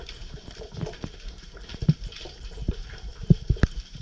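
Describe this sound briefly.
Underwater sound through a camera housing.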